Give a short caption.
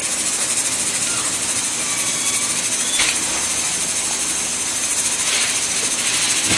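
Vegetables hissing steadily in a hot pan while a wooden spatula stirs them, knocking and scraping against the pan several times.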